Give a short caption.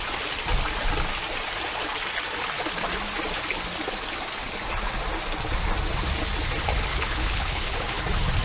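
Steady rushing noise like running water, with a low rumble underneath.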